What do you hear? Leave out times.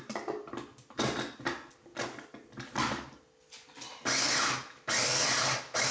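Electric mini food chopper chopping onion, tomato and green pepper into a fine mash.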